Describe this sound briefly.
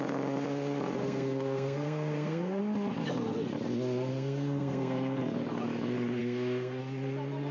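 Rally car engine at high revs on a gravel stage.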